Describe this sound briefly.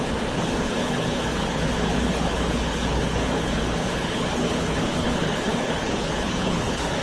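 Steady hum and ventilation noise inside a Mizuho Shinkansen passenger car.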